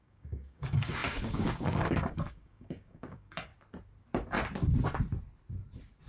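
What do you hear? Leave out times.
Cat scrambling and jumping about on a sofa's back and cushions.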